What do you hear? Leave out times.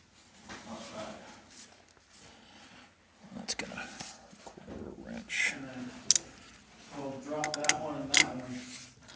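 Sharp metallic clinks and knocks of a wrench and steel hydraulic hose fittings being handled and tightened in a cramped space under a machine.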